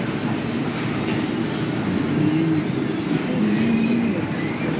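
Steady drone of vehicle traffic and engine noise, with faint voices underneath.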